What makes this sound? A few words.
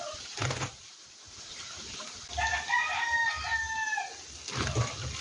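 animal call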